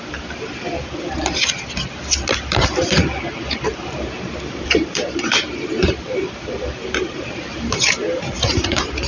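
Cards of the Kawaii Tarot deck being handled and flipped through: faint, scattered clicks and taps of card stock, with the sharpest click about five and a half seconds in, as a card is set on a small wooden easel.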